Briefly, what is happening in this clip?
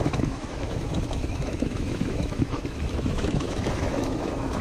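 Wind rushing over a mountain bike's action-camera microphone, mixed with the rumble and rattle of the bike rolling over a rough trail and a wooden boardwalk.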